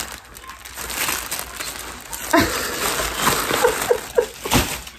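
Plastic packaging crinkling and rustling as it is handled and opened, with one sharp, loud crackle about two and a half seconds in and several shorter crackles after it.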